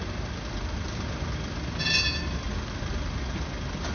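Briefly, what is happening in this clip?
Sheffield Supertram car 118, a Siemens-Duewag articulated tram, running in and braking to a stop.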